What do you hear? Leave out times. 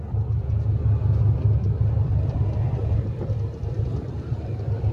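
Ferry's engine running underway, a steady low rumble.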